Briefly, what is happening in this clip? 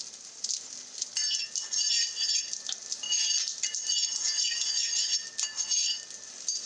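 Okra frying in oil in a kadai.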